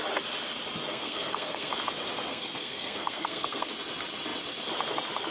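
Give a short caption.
Steady faint hiss with scattered light clicks and ticks as a small wakasagi ice-fishing rod and its line are handled over the hole.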